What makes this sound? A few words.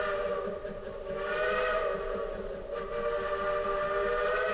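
steam whistle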